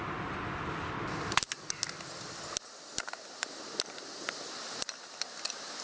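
Freshly split firewood sticks clacking against each other and on the ground as kindling is tossed onto a pile: a string of sharp, irregular wooden knocks through the latter part. Before them, a steady rushing noise cuts off suddenly about one and a half seconds in.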